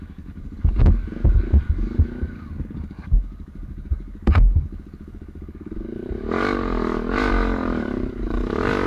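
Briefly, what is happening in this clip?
Dirt bike engines revving in uneven bursts as the bikes are worked through mud and ruts. Sharp knocks and clatter punctuate the revving.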